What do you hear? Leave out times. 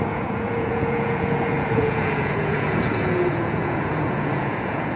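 Distant outdoor warning siren holding one steady tone.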